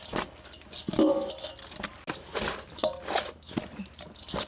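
Shredded green papaya salad being tossed in a stainless steel bowl: wet rustling and a series of knocks against the bowl, the loudest about a second in, some with a brief metallic ring.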